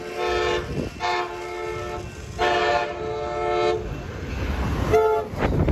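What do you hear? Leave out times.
Amtrak Pacific Surfliner passenger train sounding its horn in a series of long and short blasts as it approaches.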